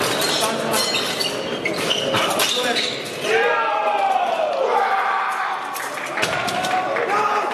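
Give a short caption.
Épée fencers' footwork thumping and stamping on the piste, with sharp clicks of blades meeting, during a bout.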